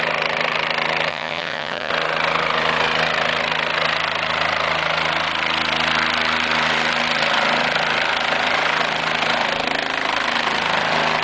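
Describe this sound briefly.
Light turbine helicopter coming in to land: steady rotor blade chop over the engine's running, continuing at full power after touchdown with the rotor still turning.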